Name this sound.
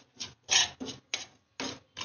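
spoon in pan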